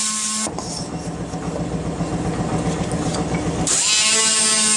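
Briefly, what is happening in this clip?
Small handheld power sander running with a steady high whine as it sands the carved handle of a wooden cup. It stops and starts several times, each restart a quick rising whine.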